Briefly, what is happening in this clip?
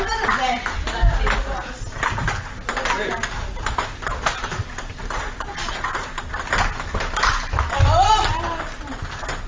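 Table tennis balls clicking off paddles and tables in casual rallies: a quick run of short, sharp ticks, with more from neighbouring tables.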